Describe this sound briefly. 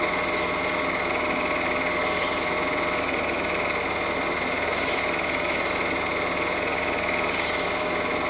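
Cine film projector running.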